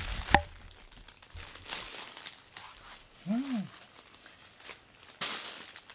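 A red bag crinkling in bursts under a black cat as it is stroked and shifts its weight on it. A sharp click comes about half a second in, and a brief low sound rising and falling in pitch near the middle.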